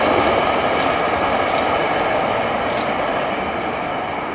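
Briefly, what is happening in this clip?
Electric locomotive hauling a rake of unpowered Tobu 500 series Revaty cars past at close range.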